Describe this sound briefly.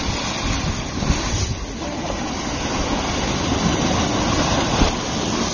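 Choppy, wind-driven lake waves sloshing and splashing against a rocky shore, with wind gusting over the microphone.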